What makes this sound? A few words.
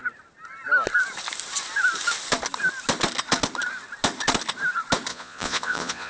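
geese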